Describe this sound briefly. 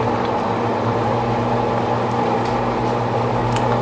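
Pot of yellow rice in water on the stove at a steady boil, bubbling with scattered small pops, over a steady low hum.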